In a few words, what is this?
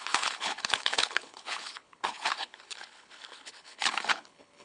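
packaging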